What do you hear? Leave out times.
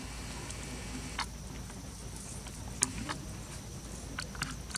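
Crackling clicks of dry leaves under two baby long-tailed macaques scuffling on a leaf-strewn concrete ledge.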